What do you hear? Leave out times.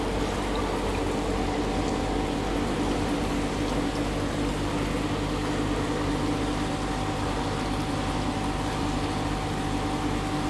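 Steady rush of moving water with a constant low hum: a fish tank's water pump or filter running.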